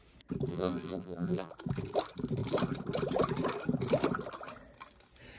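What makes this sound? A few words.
water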